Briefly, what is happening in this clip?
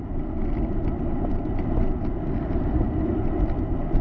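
Wind and road rumble on a bicycle-mounted camera's microphone while riding along, with scattered small clicks and rattles.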